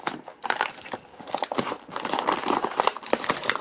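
Toy multipack's card and foil-backed plastic blister packaging being ripped open by hand: a run of sharp crackles, crinkles and tearing, thickening into a dense rustle in the second half.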